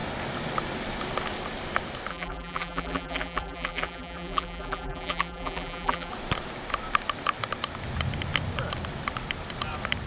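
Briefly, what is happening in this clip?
Heavy rain falling steadily, with many sharp ticks of drops striking close to the microphone.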